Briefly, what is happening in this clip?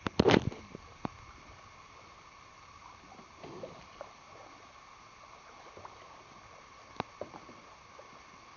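Kayak paddling on calm water: paddle dips and splashes with a few sharp knocks.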